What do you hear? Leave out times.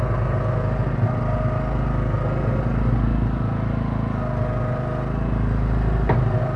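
Kellfri mini backhoe's engine running under hydraulic load with a steady whine, as the boom and bucket are worked, with a few sharp clanks.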